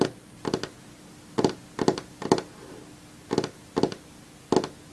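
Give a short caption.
Long fingernails tapping on a wooden tabletop.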